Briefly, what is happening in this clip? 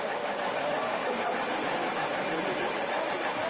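Laser engraver running as it engraves, its motors driving the laser head: a steady mechanical whirr with a fast, even rhythm.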